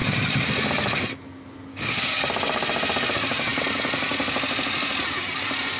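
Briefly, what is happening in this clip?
Rotary hammer (perforator) turning a long horizontal auger rod into the soil. It runs in bursts.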